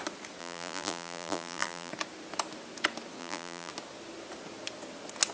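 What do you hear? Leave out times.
Clear slime being squeezed, poked and stretched by hand, giving irregular wet clicks and pops from trapped air.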